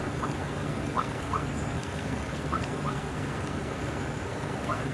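Weimaraner and Vizsla puppies lapping and chewing wet puppy mush from a steel pan: a steady wet pattering, broken by short rising squeaks from the pups about every second or so.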